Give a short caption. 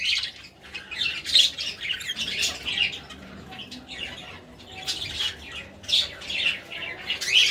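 Fischer's lovebirds chattering: a continuous run of high, sharp chirps and squawks, with a few louder shrieks now and then.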